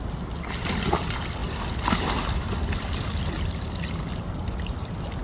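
River water trickling and flowing steadily, with a couple of faint knocks about one and two seconds in.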